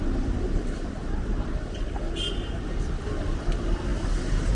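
City street noise: a steady low rumble of traffic, with a brief high-pitched squeal about halfway through.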